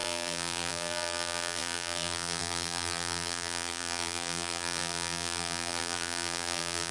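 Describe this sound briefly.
Chencan M1325AG CNC router running steadily, its spindle bit routing grooves into a wooden panel.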